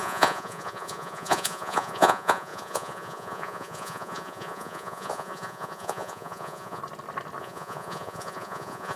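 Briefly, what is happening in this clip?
Water boiling steadily in a saucepan of potatoes, carrots and broccoli.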